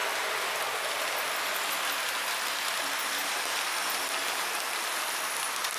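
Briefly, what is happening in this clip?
H0-scale model trains rolling around a layout: a steady hiss of wheels on the track with faint scattered clicking, slowly getting quieter.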